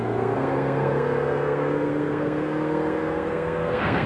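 Car engine pulling steadily under acceleration, its pitch climbing slowly over several seconds, with a change in tone about half a second in.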